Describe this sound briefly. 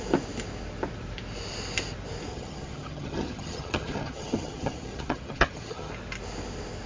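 Light clicks and taps from a small circuit board and needle-nose pliers being handled as a tuning capacitor is fitted and its tabs are worked.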